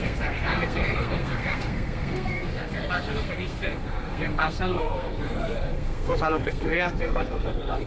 Laoximen Station, Shanghai - in the station
Walking through the station, Conversion to another subway line, On the platform waiting for the train, Binaural recording, Zoom H6+ Soundman OKM II